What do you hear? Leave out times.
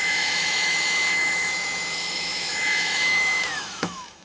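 Heat gun running with a steady blower rush and a high whine while warming a phone's back glass.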